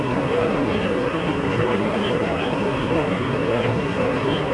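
Outdoor ambience: birds giving short chirps about three times a second over a steady low hum and background noise.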